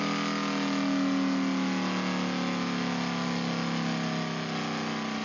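2009 Yamaha Raider's air-cooled V-twin on a chassis dyno, running at a steady speed that slowly falls as it winds down after a pull.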